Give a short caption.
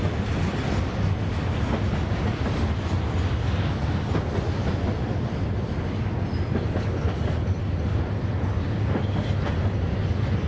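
Freight cars of a long mixed freight train (gondolas, boxcars, tank cars and hoppers) rolling past: a steady noise of steel wheels on rail with a low hum and a clickety-clack of wheels over rail joints.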